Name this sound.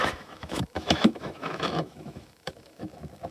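plastic wrap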